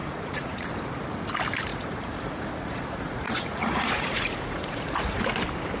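Water sloshing and splashing in shallow floodwater, with several short sharp splashes or knocks, and a low rumble building near the end.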